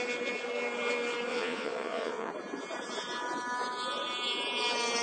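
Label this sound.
snowmobile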